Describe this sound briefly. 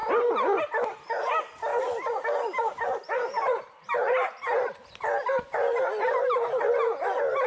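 A pack of bear hounds barking and baying without let-up at a treed bear, many voices overlapping.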